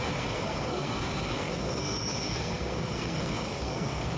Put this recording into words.
Next to the tracks, Train traveling through, Zoom H4n+ Rode NT4